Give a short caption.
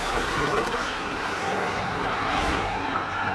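Dodge Challenger SRT Hellcat's supercharged 6.2-litre V8 held at high revs through a donut, its rear tires squealing continuously as they spin on the asphalt.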